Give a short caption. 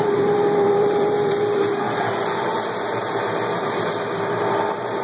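Shop dust collection system running at full speed: a steady whine over a rush of air as planer shavings are pulled through the dust separator and out the homemade rotary airlock.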